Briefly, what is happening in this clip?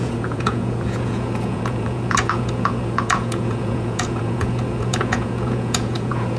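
Small, sharp metal clicks and taps of fingers and a small tool on the Bolex D8L 8mm camera's film claw mechanism and its tiny spring, irregular.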